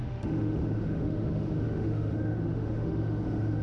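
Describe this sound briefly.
A bank of outboard motors on a center-console boat running at speed: a loud, steady low engine drone with rushing wind and water.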